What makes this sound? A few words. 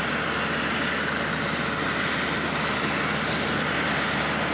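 tractor engine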